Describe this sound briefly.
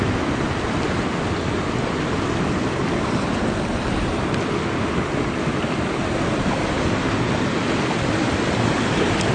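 Steady rush of water from a shallow stream riffle.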